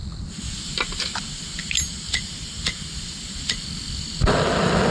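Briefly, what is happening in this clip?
Backpacking canister gas stove being lit: a faint gas hiss from the opened valve and a string of sharp igniter clicks.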